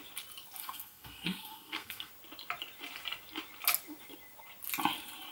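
A person chewing and biting chips (fries), with scattered soft mouth clicks and two sharper clicks near the end.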